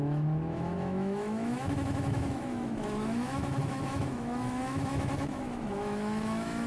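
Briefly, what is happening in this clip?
Turbocharged Honda K20A engine with a Garrett GT35R turbo, heard from inside the car, running untuned.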